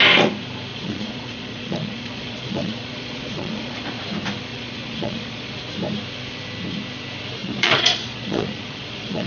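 Handling noise from work on an open PC case: a brief rustle just after the start and one sharp clack about seven and a half seconds in. A few faint ticks and a steady low hum run underneath.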